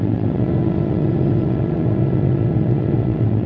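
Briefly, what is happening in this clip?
Cat motor grader's diesel engine running steadily, heard from inside the cab, with a couple of brief clicks.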